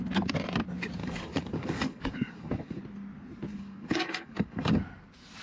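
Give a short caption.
Irregular clicks, knocks and rattles of hand tools working in a car's plastic dashboard to undo the head unit's mounting nuts.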